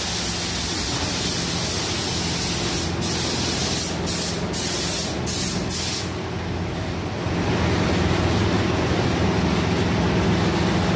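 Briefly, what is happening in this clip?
Compressed-air paint spray gun hissing as coats of red colour are sprayed onto a car body.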